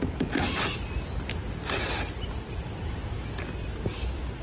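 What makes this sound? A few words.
cordless drill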